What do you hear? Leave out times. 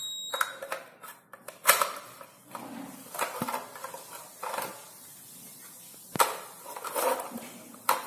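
Small plastic toy blocks knocking and clicking as they are picked up, set on a stone floor and stacked, in separate sharp clacks.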